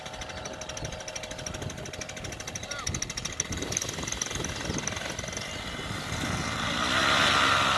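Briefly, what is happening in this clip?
Tandem paramotor engine and propeller.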